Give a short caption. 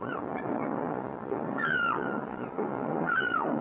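Waves breaking and rushing on the shore, with seabirds calling over them.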